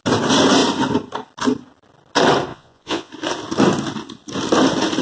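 Plastic packaging crinkling and rustling as it is handled and pulled out of a cardboard box, in several loud bursts of a second or two each.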